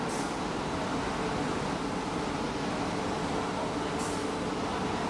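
Risense CF 350 rollover car wash machine running with a steady mechanical drone, with two short hisses, one about half a second in and one about four seconds in.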